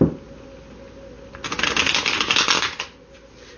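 A deck of tarot cards being riffle-shuffled by hand: a rapid run of card flicks lasting just over a second, a little before the middle. A single thump comes about a quarter second in.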